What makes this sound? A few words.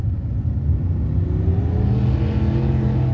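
race car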